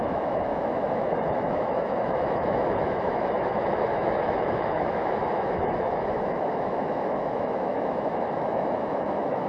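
Fast-flowing river rapids running high, a steady rush of water. It cuts off abruptly near the end, leaving a much quieter background.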